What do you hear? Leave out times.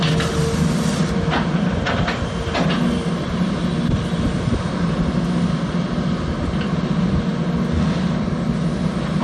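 Volvo EC210BL long-reach excavator's diesel engine running steadily under load while the arm trims the slope.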